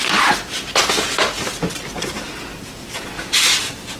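Handling noises at a wooden box: a few sharp light taps in the first second and a half, then a brief soft papery rustle near the end, as a certificate card is taken out and handled.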